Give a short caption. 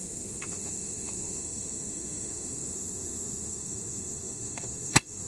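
Single-burner gas canister stove running with a steady low rush under a hot sandwich maker, over a constant high-pitched trill of insects.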